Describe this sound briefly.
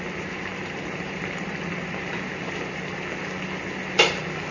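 Squid and celery stir fry bubbling and sizzling steadily in its sauce in a pan over a gas flame.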